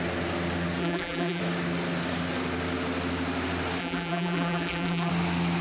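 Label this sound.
airplane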